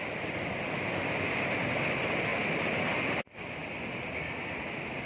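Rushing of a mountain river in spate, the Neugal river swollen by a cloudburst flood, a loud, even roar of churning floodwater that swells slightly. About three and a half seconds in it cuts off abruptly and comes back as a steadier, quieter rush of water.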